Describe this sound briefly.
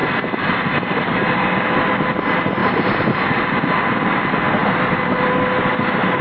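Steady rush of tyre and wind noise from a car driving at motorway speed, with a faint constant hum underneath.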